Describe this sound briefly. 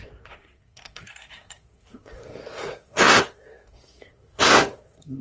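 Small metal parts and hand tools clicking, tapping and scraping against each other and the wooden rifle stock while a peep sight is fitted.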